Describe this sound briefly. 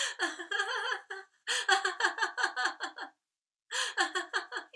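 A woman laughing in three long bouts of rapid, evenly pulsed laughs with short silent breaks between them. This is deliberate laughter from a laughter-yoga meditation.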